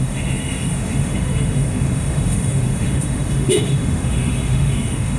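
Car's engine and road rumble heard from inside the cabin in city traffic: a steady low drone, with one short knock about four seconds in.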